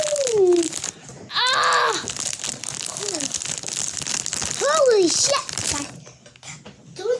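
A child's wordless vocal sounds, three sliding up-and-down squeals or hoots, over a dense crackling and crinkling of handling noise close to the microphone.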